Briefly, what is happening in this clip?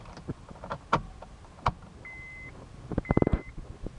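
A car key jangling and clicking as it is handled, inserted and turned in the ignition of a 2011 Honda Accord.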